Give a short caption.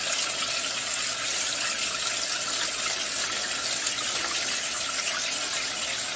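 Water falling into a pond, trickling and splashing steadily as a submersible pump keeps it circulating.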